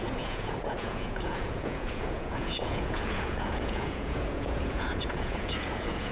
Narodna in Univerzitetna knjižnica, Ljubljana, Slovenia - Secret listening to Eurydice 6
first 6 min and 30 sec of one hour performance Secret listening to Eurydice 6, staircase of the entrance hall